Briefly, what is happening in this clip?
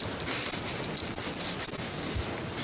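Hands handling small wooden craft pieces: irregular scratchy rubbing with many small clicks and taps.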